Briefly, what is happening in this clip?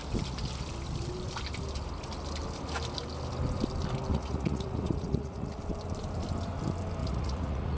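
Water pouring and splashing from the underbody drain hole of a Kia Cerato onto a puddle on asphalt.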